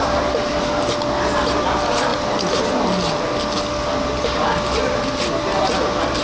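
Chef's knife slicing through steamed sundae (Korean blood sausage) and knocking on a wooden cutting board, with repeated short knocks as each round is cut. A steady hum runs underneath.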